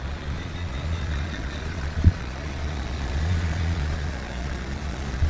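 Street ambience: a steady low rumble of road traffic. A sharp low thump about two seconds in, and a smaller one near the end.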